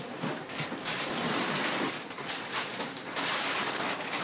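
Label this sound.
packaging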